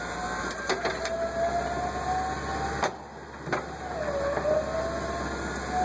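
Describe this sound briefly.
Meyer snowplow's electric-hydraulic pump whining in several short runs as the blade is angled, its pitch sliding up and down, with sharp knocks between runs, over the Ford F-250's engine idling.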